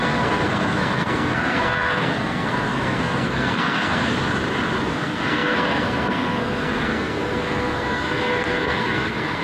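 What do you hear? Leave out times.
Large wave-piercing catamaran ferry passing close by under power: a steady engine drone with a constant high whine, swelling a little as it goes past.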